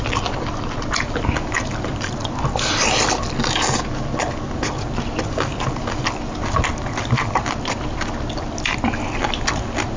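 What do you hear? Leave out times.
Close-miked mukbang eating sounds: chewing and wet lip-smacking clicks as chicken adobo and rice are eaten by hand, with a few longer sucking slurps of meat off the fingers and bones.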